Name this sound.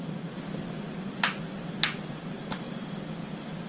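click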